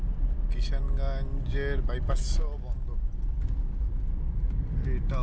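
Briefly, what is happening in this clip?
Steady low rumble of road and engine noise inside the cabin of a Tata Tiago diesel hatchback at highway speed.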